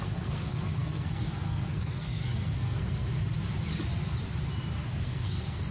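Outdoor ambience: a steady low rumble throughout, with small birds giving short, high-pitched chirps several times in the trees.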